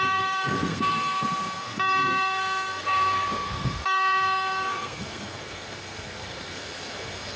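Level-crossing warning bell striking about once a second, each strike a ringing tone with overtones that dies away, while the crossing barriers lower. The ringing stops about four and a half seconds in, leaving a steady background hiss.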